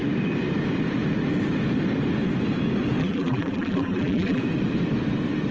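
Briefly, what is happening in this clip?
A long freight train of tank wagons and boxcars rolling past.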